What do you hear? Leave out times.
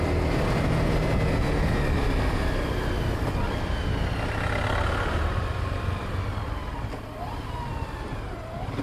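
Sport motorcycle engine running under way with wind rush, the engine note rising and falling as the throttle opens and closes.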